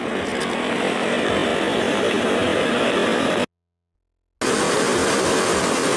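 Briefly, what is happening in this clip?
Brown floodwater rushing over a small weir and down a swollen channel: a steady, noisy rush.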